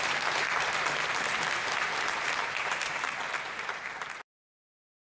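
Audience applauding. The applause cuts off suddenly about four seconds in, leaving silence.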